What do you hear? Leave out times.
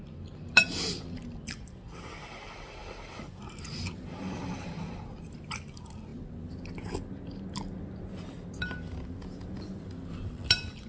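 A person chewing food close to the microphone, with crunching bites and scattered sharp clicks.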